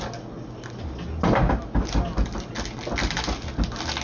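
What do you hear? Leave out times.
Packaging being handled and opened by gloved hands.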